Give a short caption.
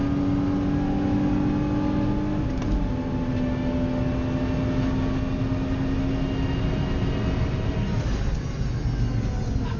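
BMW 323ti's 2.5-litre straight-six engine heard from inside the cabin, pulling hard under full throttle with several gear changes where the pitch steps sharply. It holds a long steady note.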